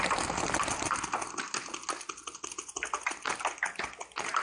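Paintball markers firing rapid strings of shots at a breakout: a dense stream of pops for about the first second and a half, then sparser, separate shots.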